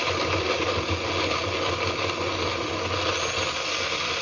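Oster blender with a glass jar running steadily at speed, chopping chunks of fruit into a smoothie.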